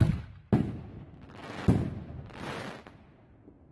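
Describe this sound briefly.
Black Widow 5-inch canister shells by RGS firing from mortars and breaking overhead: about eight sharp booms at uneven spacing, some in quick pairs, each trailing off in an echo.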